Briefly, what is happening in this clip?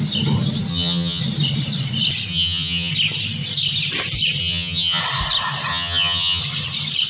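Many birds chirping in quick, overlapping calls.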